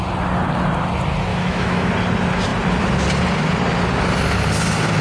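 A city bus drives along the street with its engine running steadily, amid passing car traffic, and a brief air hiss near the end.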